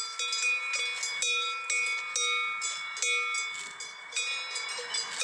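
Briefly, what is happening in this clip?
Metal bells worn by a flock of sheep clanging continuously as the animals mill around, with a dense jangle of strikes over several steady ringing bell tones.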